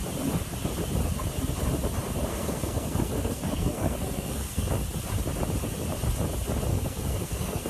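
S15 class steam locomotive working hard up a steep climb, heard from just behind it as a dense, steady mix of exhaust, steam hiss and running noise, with wind buffeting the microphone.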